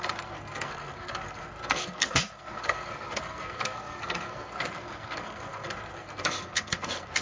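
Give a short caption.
1919 Hercules Model E 3 hp hit-and-miss stationary gas engine running on its governor.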